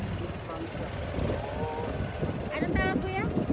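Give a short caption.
Indistinct voices over a low, steady rumble that comes and goes.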